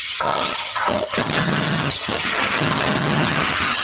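Tempered glass partition shattering under a hammer blow about half a second in, then a continuous crackle and tinkle of small glass fragments crumbling out of the frame and raining onto the floor.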